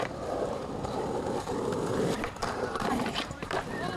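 Skateboard wheels rolling steadily, with a sharp clack right at the start and a quick run of about five sharp board clacks past the middle.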